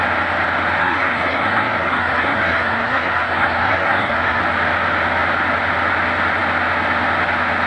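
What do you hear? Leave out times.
Class 55 Deltic locomotive's Napier Deltic two-stroke opposed-piston diesel idling steadily while the locomotive stands, with only one of its two engines running. The deep hum and hissing drone stay even throughout.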